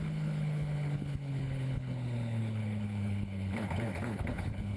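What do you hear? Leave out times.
Legend car's Yamaha air-cooled inline-four motorcycle engine driven hard around a track, heard from inside the cabin: the engine note climbs and falls in long sweeps as the car accelerates and slows, with three brief sudden drops in pitch.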